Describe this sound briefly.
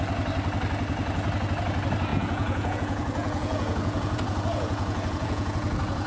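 Police ATV engine idling close by, a steady, rapid low pulse that runs evenly throughout. Faint voices in the background.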